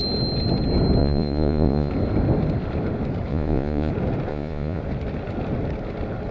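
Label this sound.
bicycle bell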